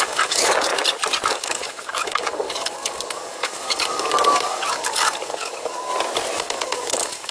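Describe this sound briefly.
Concrete landscape blocks clicking, knocking and scraping as they are handled and set in place.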